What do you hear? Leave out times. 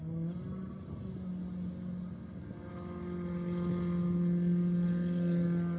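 Jet ski engines running at high revs, the pitch wavering up and down as the craft skim and turn on the water.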